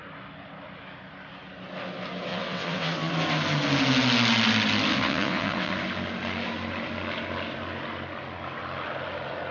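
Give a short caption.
Packard Merlin V-12 engines of a pair of P-51 Mustang fighters making a pass.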